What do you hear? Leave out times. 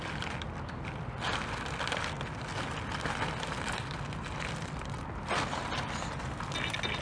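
1/10 scale RC rock crawler with a Fusion Pro brushless motor crawling through ivy and dry leaves: leaves crackle and rustle under the tyres.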